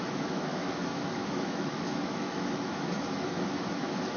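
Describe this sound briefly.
A hand hammer striking a red-hot mild steel bar on an anvil.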